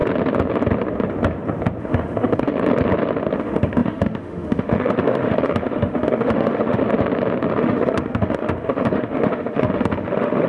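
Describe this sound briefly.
Fireworks display.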